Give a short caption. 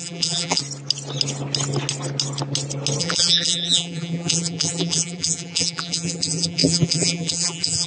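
Hand-held sharpening stone drawn along the edge of a steel sword blade.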